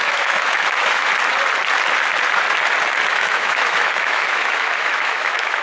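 Crowd applauding: a steady wash of many hands clapping, easing off slightly near the end.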